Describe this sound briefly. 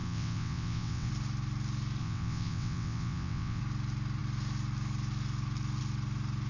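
Engine on a firefighting crawler's water-tank rig running at a steady speed, pumping water out through a hose and nozzle.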